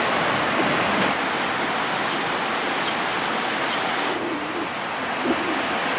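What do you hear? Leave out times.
Ocean surf breaking on the shore: a steady, dense rushing hiss of waves and whitewater.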